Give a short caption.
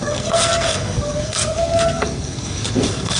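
A sheet of paper being folded and creased into a paper airplane.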